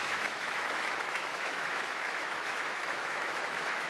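A large seated audience applauding: steady clapping that starts suddenly and holds at an even level.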